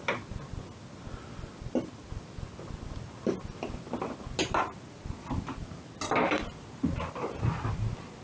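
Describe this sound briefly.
Scattered clinks and knocks of a spoon, a stainless steel saucepan and a wooden chopping board being handled in a kitchen.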